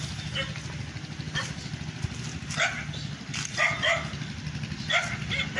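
A dog barking repeatedly, short barks about once a second, over a steady low engine hum.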